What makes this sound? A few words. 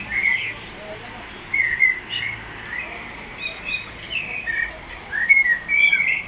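songbird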